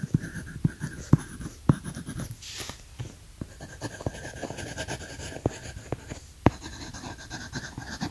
Sound effects > Objects / House appliances
Writing on paper with pencil 02
signature, write, paper, draw, writing, pencil, sign, pen, drawing, sheet, scribble